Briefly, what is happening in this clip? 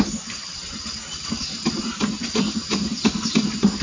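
Steady insect chirring in two high even tones.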